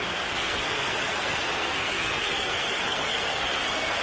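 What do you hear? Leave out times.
Football crowd in the stands making a dense, steady roar, so loud that it overloads the recording into a hiss-like wall of noise.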